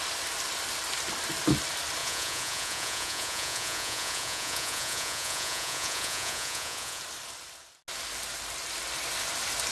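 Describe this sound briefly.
Squid, shrimp, mussels and chopped peppers sizzling steadily in oil in a frying pan, with a few faint clicks.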